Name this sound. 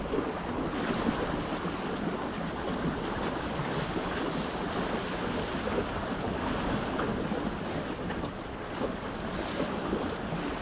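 wind and water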